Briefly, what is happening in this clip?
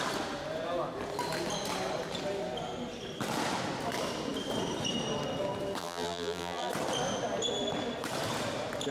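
Badminton rally in a large sports hall.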